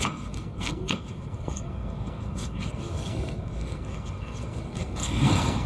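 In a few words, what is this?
hoof trimming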